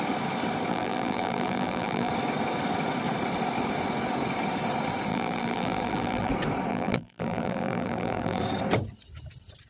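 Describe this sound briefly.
Metal lathe turning a steel blank under a flood of coolant.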